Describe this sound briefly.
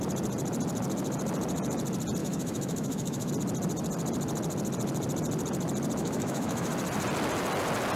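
Helicopter rotor and engine noise, a steady dense rumble heard on board the filming helicopter.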